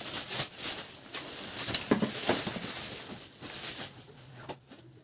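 Clear plastic wrapping around a flat-screen TV rustling and crinkling as the set is handled and the bag is pulled off, in irregular crackles that fade out near the end.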